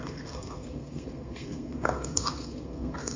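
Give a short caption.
Slime being squeezed by hand, giving scattered soft sticky clicks and small pops.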